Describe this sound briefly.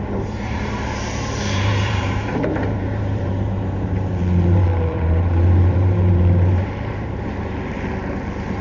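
NOBAS UB 1233 crawler excavator's diesel engine running under load while digging, its steady low drone dipping and rising repeatedly as the hydraulics work.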